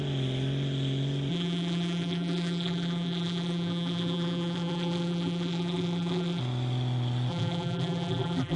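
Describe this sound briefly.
Ford TW-25 tractor's six-cylinder turbo diesel running flat out under full load while pulling a sled. A steady high whistle sits over the engine.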